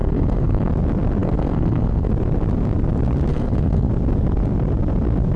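Steady rush of wind and flight noise on the onboard microphone of a Multiplex FunCub RC model plane in flight. Near the end it briefly drops out.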